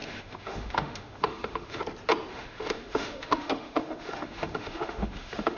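Battery hold-down bracket being worked loose by hand from under the engine-bay cowl: irregular clicks, knocks and scraping of hard plastic and metal parts rubbing together.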